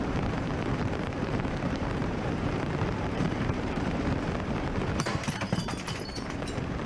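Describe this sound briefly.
Steady hiss of heavy rain.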